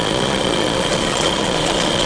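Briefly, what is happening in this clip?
Steady low electrical hum of workbench background noise.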